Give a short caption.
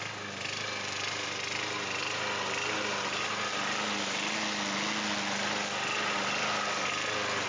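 Alpina BL 510 petrol walk-behind lawn mower running while cutting dry, tall grass.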